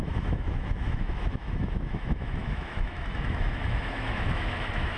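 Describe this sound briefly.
Wind rushing and buffeting over a car-mounted action camera's microphone, with the follow car's engine and road noise underneath.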